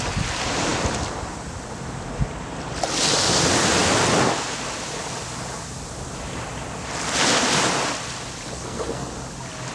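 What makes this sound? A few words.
ocean waves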